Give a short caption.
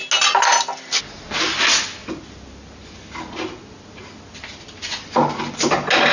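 A cuttlefish bone being sawn in half with a hand saw: long stretches of fast, even rasping strokes through the soft bone. Between them come scattered taps and knocks as the pieces are handled on a wooden bench.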